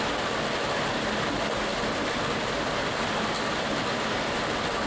Ares, A Coruña, Spain - Rain at Night (Ares, Northwest of Spain)
I woke up around four in the morning with the sound of the rain. I put my sound recorder on the night stand and I recorded the rain until it stopped.
13 August 2015